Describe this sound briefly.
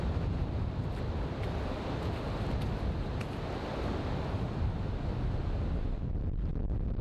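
A waterfall and a swollen river running high after heavy rain, giving a steady rush of water, with wind buffeting the microphone.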